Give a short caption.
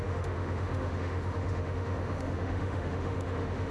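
A loud, steady low machine drone, like an engine or motor running without change, with faint steady higher hums above it.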